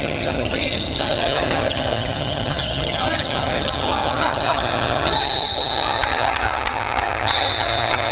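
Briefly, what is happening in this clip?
Basketball game sound in a large echoing gym: a ball bouncing on the hardwood court over and over, with players' and spectators' voices calling out.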